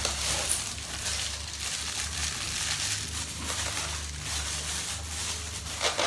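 Clear plastic packaging crinkling and rustling as it is pulled open and handled, with louder crinkles about five and a half seconds in.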